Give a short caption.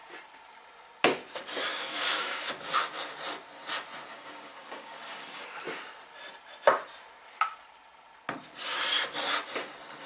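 Metal bench plane taking repeated shavings off a wooden joint as it is cleaned up, each stroke a rasping hiss of blade on wood. A few sharp knocks fall between the runs of strokes.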